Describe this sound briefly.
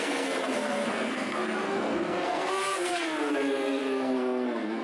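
1000cc four-stroke superbike racing motorcycles passing one after another at racing speed. Their engines rev up and drop away over and over, the pitch rising and falling as bikes come and go, several at once at times.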